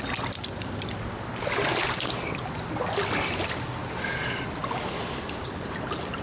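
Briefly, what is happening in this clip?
Boots wading through shallow, ice-strewn flood water.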